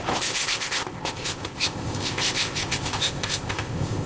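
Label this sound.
file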